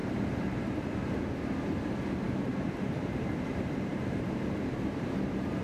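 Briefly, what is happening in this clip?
Steady cabin noise inside an Airbus A321-200 airliner on descent: the drone of its jet engines and the rushing air, with faint whining tones that drift slowly in pitch.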